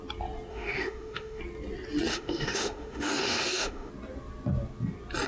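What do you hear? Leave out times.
A person slurping ramen noodles: a few short sucks.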